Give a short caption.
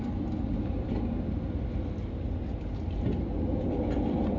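Small bitumen sprayer's motor-driven pump running steadily.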